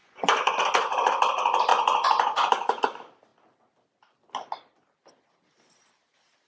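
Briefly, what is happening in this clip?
A small glass dish being scraped and tapped to empty a dry powder of tartaric acid and bicarbonate of soda into a plastic bottle.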